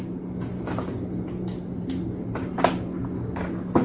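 Light clicks and rustles of a phone's charging cable and plug being handled and turned over in the hands, a few sharper taps among them. A steady low hum sits underneath.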